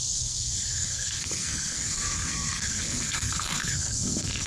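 Steady, high-pitched chorus of insects on a summer evening, over a low rumble, with a few light clicks near the end.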